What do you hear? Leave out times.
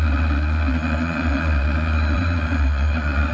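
Hexacopter's electric motors and propellers running steadily in flight, picked up by a camera on the craft's own frame: a steady drone of several level tones over a heavy low rumble.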